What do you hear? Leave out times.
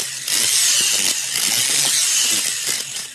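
Electric chipping hammer hammering rapidly as it breaks old tiles and mortar off a concrete wall.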